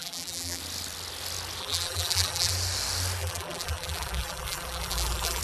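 Two-stroke brush cutter engine. Its pitch falls right at the start as the revs drop, then it runs on at a steady low note until it cuts off suddenly near the end.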